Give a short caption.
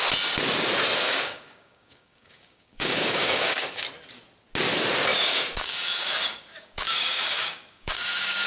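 Gunfire at a cowboy action shooting stage: the last few revolver shots in quick succession.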